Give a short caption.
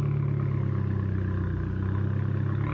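A 2014 Fiat 500L's 1.4-litre turbocharged four-cylinder runs through a straight-piped exhaust, with the rear muffler and centre resonator removed. It idles steadily.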